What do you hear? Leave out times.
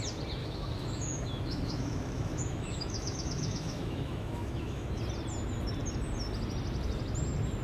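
Several small songbirds singing.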